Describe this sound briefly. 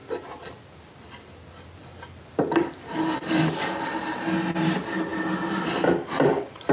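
Small hand plane taking shavings off the edge of a hard maple drawer.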